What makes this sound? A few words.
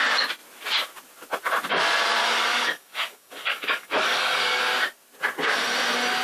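drill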